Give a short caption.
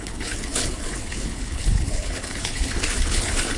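A bicycle being ridden slowly over concrete: a steady low rumble with scattered light clicks and rattles from the bike.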